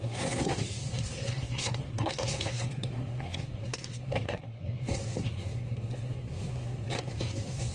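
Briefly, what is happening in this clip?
A cardboard shipping carton being opened and unpacked by hand: flaps scraping and knocking, with irregular rustling and sliding as the contents are handled. A steady low hum runs underneath.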